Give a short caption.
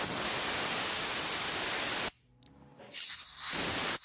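Compressed air hissing through a 2003 Yamaha RX-1 snowmobile carburetor, blowing out the needle-and-seat passage to clear any varnish or dirt that would make the needle stick and flood the carb.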